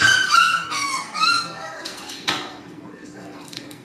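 French bulldog puppy whining from its cage: a run of short, high-pitched whines in the first second and a half, then a single sharp click about two and a half seconds in. The whining comes from a hungry puppy that smells its food being made.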